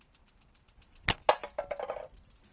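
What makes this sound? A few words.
slingshot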